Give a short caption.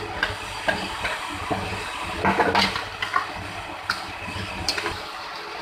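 A metal spoon stirring thick yogurt and chopped fruit in a bowl, with irregular light clicks and scrapes of the spoon against the bowl.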